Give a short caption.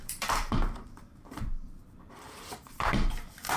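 Hands handling and opening a cardboard hockey-card hobby box: irregular knocks, taps and rustles of cardboard.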